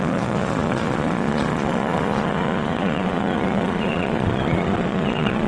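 Steady low outdoor background hum, with a few faint short high chirps in the second half.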